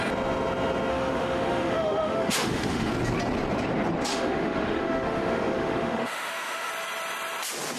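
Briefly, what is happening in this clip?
M1A2 SEP V2 Abrams tank guns firing on a range: several sharp, heavy reports with rumbling noise between them, the sound changing abruptly a few times.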